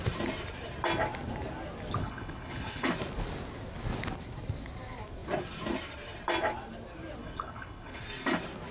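Dishes and utensils being handled: four sharp clinks about two seconds apart, with lighter knocks and rattles between them.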